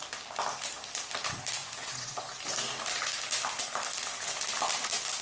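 Nylon sabudana (tapioca pearls) deep-frying in hot oil in an aluminium kadai: a steady sizzle with irregular crackles, as a wire-mesh skimmer lifts and turns the puffed pearls.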